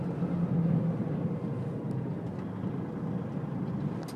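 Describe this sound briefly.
Road vehicle driving and slowing down: steady low engine and road rumble, with a faint whine that falls in pitch as the vehicle decelerates, and a few light clicks.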